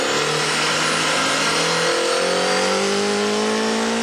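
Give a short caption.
Sport motorcycle's four-cylinder engine heard from the rider's seat on track with wind rushing past.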